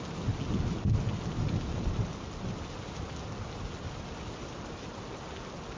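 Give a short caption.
Heavy rain falling steadily, with thunder.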